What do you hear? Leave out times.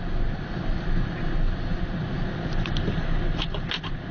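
Car driving on snowy streets: a steady low engine and road drone, broken by scattered sharp clicks.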